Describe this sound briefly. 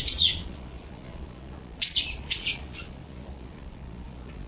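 Small wild songbirds at a feeder calling.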